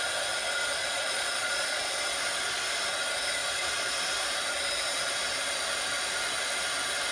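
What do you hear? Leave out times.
Craft heat gun blowing steadily, drying freshly inked ribbons.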